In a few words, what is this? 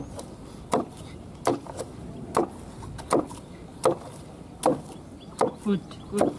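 hammering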